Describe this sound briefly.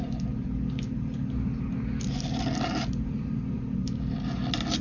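Metal palette knife scraping modeling paste across a plastic stencil: faint, scattered short scrapes and taps.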